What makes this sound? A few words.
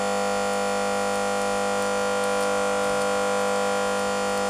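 hum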